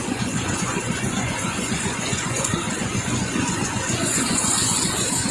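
Heavy rain pouring steadily, an even hiss with a low rumble beneath, getting a little hissier about three and a half seconds in.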